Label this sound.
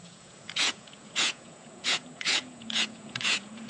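spray paint can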